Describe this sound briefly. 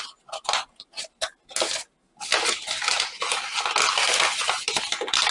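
A large sheet of origami paper crinkling and rustling in irregular bursts as it is folded and creased by hand, with short pauses between handlings.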